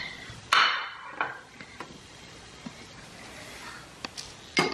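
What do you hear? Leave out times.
A ceramic dinner plate clinking and knocking against a stone countertop as it is handled: several sharp clinks with a short ring.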